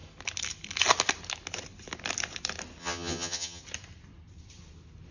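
Baseball card pack wrapper crinkling and tearing as it is ripped open and the stack of cards is slid out: a run of short, crackly rustles that dies away about three and a half seconds in.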